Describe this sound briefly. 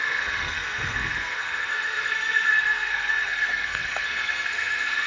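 Rolls-Royce Gem turboshaft engine whining.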